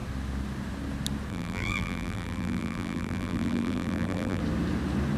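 A paradise shelduck gives one short, high call about two seconds in, rising then falling in pitch, over a steady low hum.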